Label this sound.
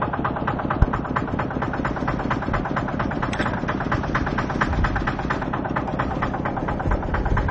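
tractor engine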